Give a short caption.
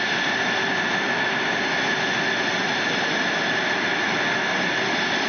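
F-16 Fighting Falcon's jet engine running on the ground.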